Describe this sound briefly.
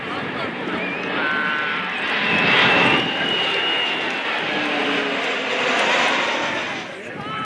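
Jet engines of a Boeing 737 airliner and turboprop engines of the Silver Falcons' Pilatus PC-7 trainers flying past together in formation.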